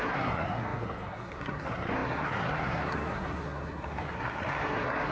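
Fireworks barrage heard from a distance: a dense, continuous crackle and rumble with no clear single bangs, swelling and easing a few times.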